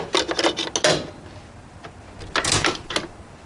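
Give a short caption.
Plastic clicks and knocks of a Panda portable CD player being handled: its lid shut and its buttons pressed.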